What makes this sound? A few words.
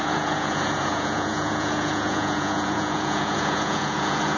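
wood chipper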